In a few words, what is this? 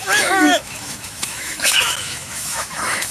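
laughter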